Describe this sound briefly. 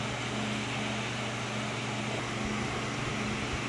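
Electric floor fan running: a steady whir with a low hum under it.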